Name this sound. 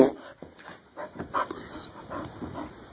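dog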